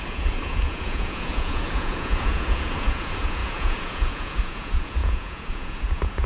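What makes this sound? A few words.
fishing reel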